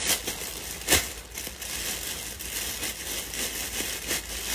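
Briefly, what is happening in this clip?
Clothing rustling and crinkling as garments are handled and pulled off.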